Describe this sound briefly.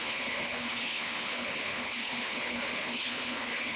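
Two-shaft automatic roll cutting machine running.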